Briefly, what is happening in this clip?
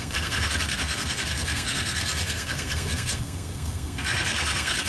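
Graphite pencil shading on drawing paper.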